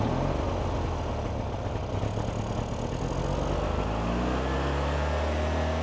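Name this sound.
lawn mower engine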